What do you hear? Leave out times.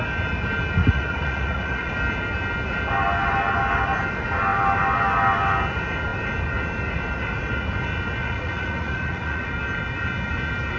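Railroad crossing warning bells ringing steadily over the rumble of a passing passenger train.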